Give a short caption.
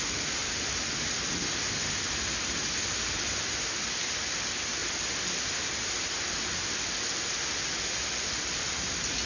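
Heavy shower rain falling steadily in a thunderstorm, an even hiss.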